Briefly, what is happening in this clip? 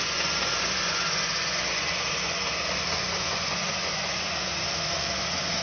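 The diesel engine of a John Deere 550J LT crawler dozer running steadily as the dozer drives and turns.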